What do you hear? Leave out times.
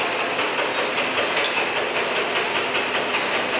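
Automatic wet-wipes folding and packaging line running, with a steady, rhythmic mechanical clatter from its moving parts.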